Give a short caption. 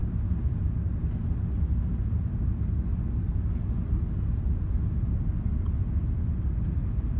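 Steady low rumble of an Airbus A380's engines and rushing air, heard inside the upper-deck cabin as the airliner climbs out after takeoff.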